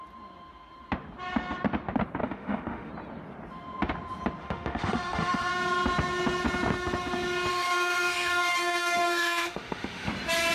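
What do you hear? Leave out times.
Fireworks display bursting in a dense, continuous run of bangs and crackles.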